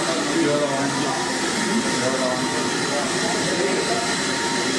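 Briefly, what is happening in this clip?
Indistinct chatter of many voices in a large, echoing hall, with no one voice standing out. A faint steady high tone runs underneath.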